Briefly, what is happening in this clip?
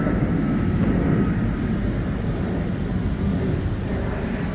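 A jet aircraft passing overhead: a low rumble that swells and fades, with a thin engine whine slowly falling in pitch.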